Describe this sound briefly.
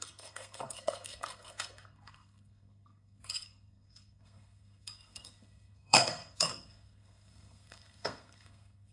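Kitchen utensils and dishes clinking and knocking.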